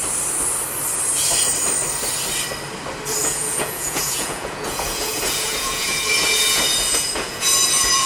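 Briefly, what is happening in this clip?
Steel train wheels squealing in a high-pitched metallic whine as a slow-moving train rolls across yard track.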